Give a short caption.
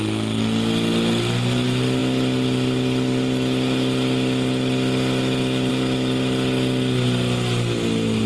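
Portable fire pump's engine running hard under load while pumping water in a firefighting attack.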